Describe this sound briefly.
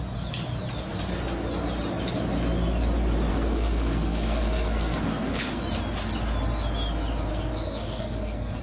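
Knife and fork working a roasted pig head on a steel tray, with scattered sharp clicks of the cutlery against the metal. Birds chirp in the background.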